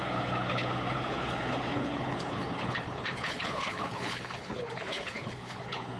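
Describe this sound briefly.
Bobcat E32 mini excavator's diesel engine running steadily while the machine backfills, with scraping and clatter of soil and stones from the bucket.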